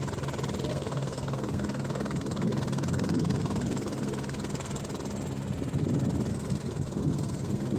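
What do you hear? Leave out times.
A helicopter on the ground with its rotor turning, its engine and blades making a steady drone with a low hum.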